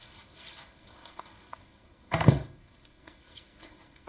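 A wooden table-saw jig set down with a single heavy thunk about two and a half seconds in, among light handling rustles.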